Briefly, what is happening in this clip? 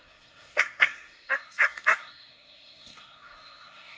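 Wild turkeys calling.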